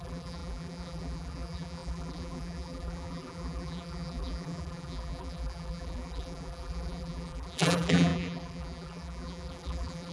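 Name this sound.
compound bow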